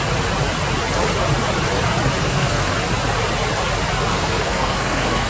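Steady, even rushing noise with no bird call in it.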